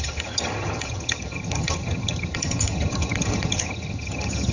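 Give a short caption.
Corn grilling on a wire rack over a charcoal fire pit: scattered small crackling clicks over a low rumble.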